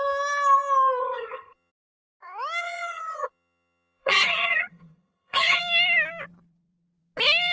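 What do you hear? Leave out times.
Domestic cats meowing, more than a dozen separate meows one after another.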